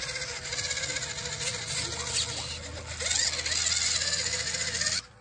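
Radio-controlled 6x6 scale truck's electric motor and gears whirring as its tyres churn through mud and water, with a steady hum under the noise. The sound cuts off suddenly about five seconds in, leaving only a quiet background.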